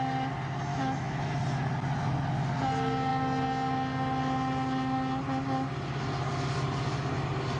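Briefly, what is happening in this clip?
Train hauled by a diesel locomotive running past with a steady engine drone and occasional wheel clicks.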